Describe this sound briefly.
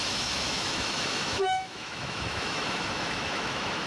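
Class 45 'Peak' diesel locomotive's Sulzer twelve-cylinder engine running steadily.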